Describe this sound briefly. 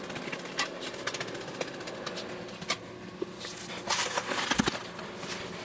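Irregular scraping and short knocks of wet castable refractory being scooped from a bucket and tamped down into a furnace mould with a wooden stick.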